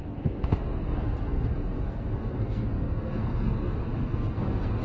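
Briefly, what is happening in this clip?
Steady low rumble of street traffic.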